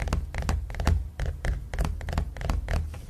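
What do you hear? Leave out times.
Fingers tapping rapidly on a stretched canvas print close to the microphone, each tap with a deep thump from the taut canvas.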